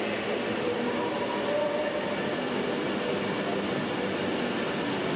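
Avanti West Coast Pendolino electric train running past the platform, a steady, continuous rumble of wheels on rail.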